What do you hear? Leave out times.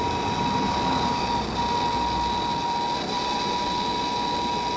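Handheld propane torch burning with a steady rushing hiss and a thin high whistle in it, heating a copper cable lug until the solder flows.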